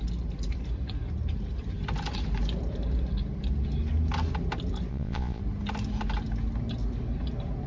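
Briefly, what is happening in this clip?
Someone eating a salad: scattered clicks of a utensil against the container and chewing, over a steady low rumble inside a car.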